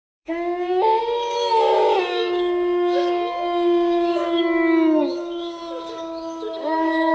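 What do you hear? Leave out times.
A chorus of dogs howling.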